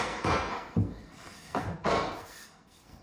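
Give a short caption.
A refrigerator rolled out over the floor with a low rumble.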